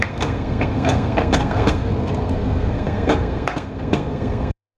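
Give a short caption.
Metal ladle stirring a thin curry in a steel pot, clinking and scraping against the pot several times over a steady hum.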